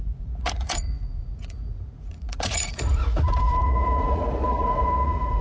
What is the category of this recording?
Sound effects > Vehicles